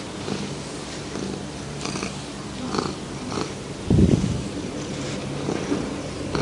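Tabby cat purring steadily while being stroked, with brief rustles of fur against the hand and a louder bump of handling about three and a half seconds in.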